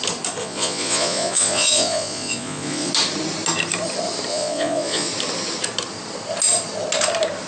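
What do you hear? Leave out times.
Hex key and steel socket-head cap screws clicking and clinking against the aluminium soft jaws and steel body of a milling-machine vise as the jaws are screwed on: scattered light taps throughout.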